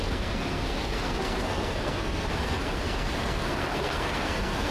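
Steady rush of river water pouring out of a hydroelectric dam's spillway, with wind buffeting the microphone.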